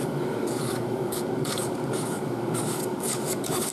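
Electric hot knife scraping along the edge of a styrofoam block, a string of light, irregular scratching strokes as the foam corner is rounded off.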